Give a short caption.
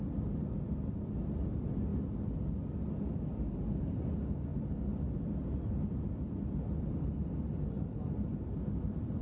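Airbus A319's IAE V2500 turbofan engines and the airflow over the fuselage, heard from inside the cabin behind the wing during the climb after takeoff. It is a steady, low, even drone with no changes.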